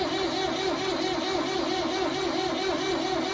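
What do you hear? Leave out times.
Old Pentium III desktop computer running just after power-on, its fans and drives giving a loud, steady whir with a fast, even pulsing.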